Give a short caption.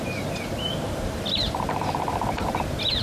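Colony of sociable weavers calling at their communal nest: many short, high chirps and twitters overlapping without a break.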